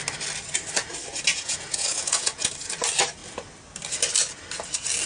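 Hands peeling the backing off strips of double-sided adhesive tape on a piece of patterned paper, with irregular crisp crackles and ticks of paper and tape liner being handled.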